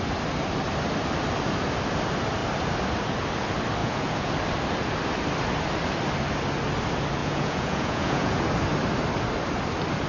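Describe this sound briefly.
Ocean surf washing onto a sandy beach, a steady roar of breaking waves that swells and fades as each wave comes in.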